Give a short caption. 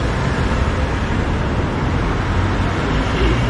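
Steady road traffic noise on a busy city street: cars running and passing in a continuous, even din.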